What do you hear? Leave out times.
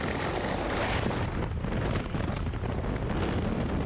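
Inflatable raft sliding fast down a ski jump.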